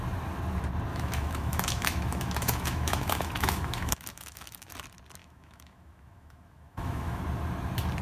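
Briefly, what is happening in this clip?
Clear plastic bag crinkling and crackling as it is handled, in a quick cluster of crackles, with a steady low hum underneath.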